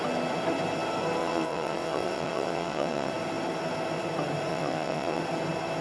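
Metal lathe running steadily while a tool bit cuts a rounded end on the spinning metal workpiece: an even machine drone with a held whine over it and a few faint ticks.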